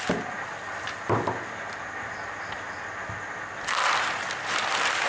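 Two dull thumps on the sewing worktable, about a second apart, then a second and a half of scratchy rustling and scraping of the paper pattern and cloth being handled.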